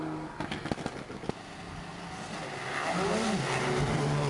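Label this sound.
rally car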